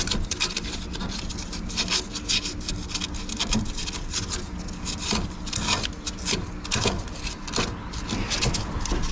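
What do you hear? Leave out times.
Close handling noise of hands working wires and parts inside an air-conditioner condenser cabinet: a dense run of small clicks, rubs and scrapes of wire and metal, with a faint steady low hum underneath.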